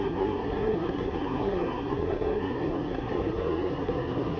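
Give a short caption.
A Diamond DA40's engine and propeller drone steadily in cruise, heard inside the cockpit, with a few steady hum tones over a rushing noise.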